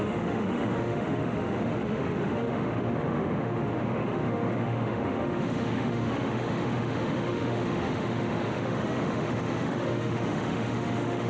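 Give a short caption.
Steady rushing din of many hot-air balloons being inflated together inside a huge hangar: burners and inflator fans running at once, with a low hum that drops out and returns a few times.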